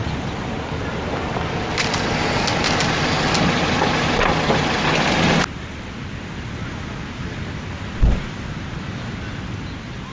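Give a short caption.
Car and street noise swells in and grows louder with a few sharp clicks.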